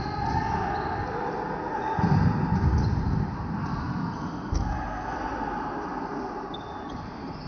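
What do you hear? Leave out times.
Badminton play in a large sports hall: rackets hitting the shuttlecock and court shoes squeaking on the wooden floor, with several low thuds, all echoing in the hall.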